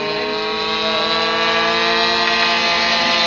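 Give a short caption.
31cc Ryobi gas engine turning a 16x8 three-blade prop on a giant-scale R/C plane, running steadily at flying throttle.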